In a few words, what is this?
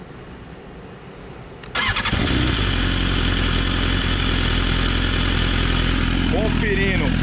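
motorcycle engine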